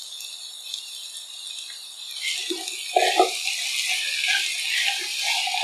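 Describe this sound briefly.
Masala sizzling in a nonstick pan with moringa drumstick pieces.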